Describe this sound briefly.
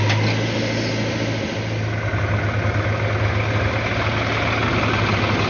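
Diesel farm tractor engines idling close by, a steady low drone, with a few short knocks over it.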